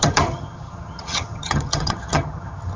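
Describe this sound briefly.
Scattered sharp clicks and light knocks of tools and parts being handled at a heat pump's electrical compartment.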